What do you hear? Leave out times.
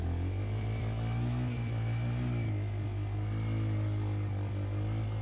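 Motorcycle engine running under way, its pitch rising and falling again and again as the throttle opens and closes and the gears change.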